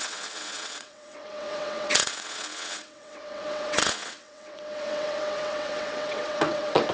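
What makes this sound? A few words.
MIG welder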